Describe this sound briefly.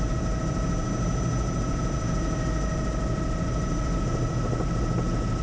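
Helicopter in flight: a steady, loud rotor chop with a constant high whine over it.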